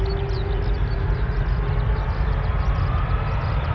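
Boeing 767-300's twin jet engines spooling up at the start of its takeoff roll: a loud, steady rush of engine noise over a deep rumble. A low hum fades out and a whine rises slowly in pitch from about halfway through.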